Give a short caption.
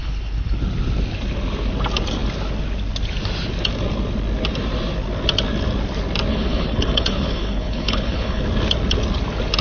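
Kayak moving on open sea: steady water wash and wind rumble on the microphone.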